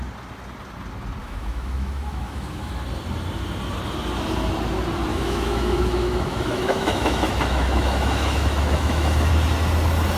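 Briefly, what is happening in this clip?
Keikyu 1000 series electric train accelerating past.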